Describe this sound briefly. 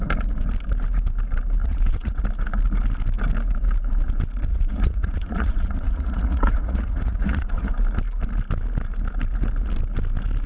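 Trek Remedy 9 full-suspension mountain bike descending a dirt singletrack at speed, heard from a camera on the bike: a continuous low rumble from the tyres and wind on the microphone, with constant irregular rattling and knocks as the bike runs over roots and stones.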